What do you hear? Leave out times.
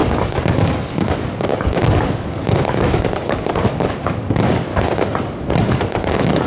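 Fireworks display.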